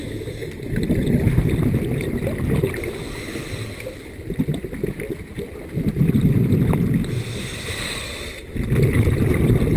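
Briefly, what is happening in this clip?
Scuba diver breathing through a regulator underwater.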